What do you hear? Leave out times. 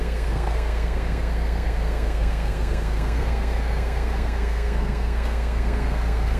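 Forklift engine running steadily while it carries a suspended winch.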